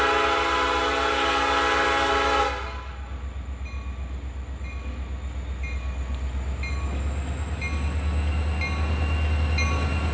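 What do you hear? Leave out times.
Steady low diesel-engine rumble under loud air-horn blasts.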